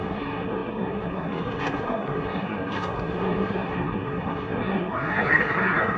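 Dried sand-and-cement lumps crumbled by hand on a floor, a gritty crunching with a few sharp crackles as pieces break off. A cat meows once about five seconds in, a short call that rises and falls.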